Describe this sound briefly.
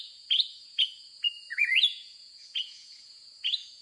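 Black-crested bulbuls calling.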